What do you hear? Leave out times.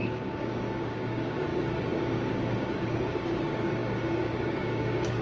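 Hafco AL-356V metal lathe running steadily with its chuck spinning.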